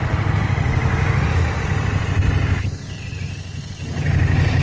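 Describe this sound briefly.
Wind buffeting the microphone.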